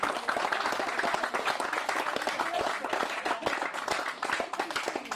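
A small audience clapping and applauding at the end of a harp tune, thinning out near the end.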